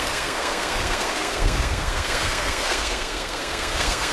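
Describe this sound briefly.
Sea waves washing against the shore rocks, a steady rushing wash.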